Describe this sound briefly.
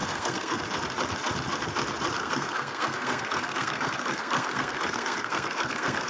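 Homemade farm truck's engine running steadily with a fast, even chugging.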